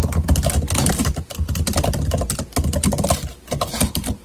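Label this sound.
laptop keyboard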